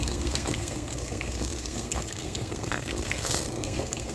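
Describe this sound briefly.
Gram-flour-battered naan (naan pakora) frying in hot oil in a pan.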